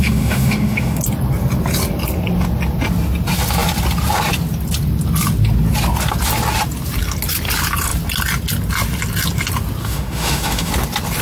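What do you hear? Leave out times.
Close-up chewing and biting of KFC Secret Recipe Fries, with scattered crisp clicks and crunches.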